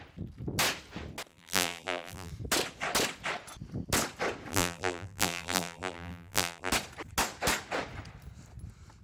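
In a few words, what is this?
rifle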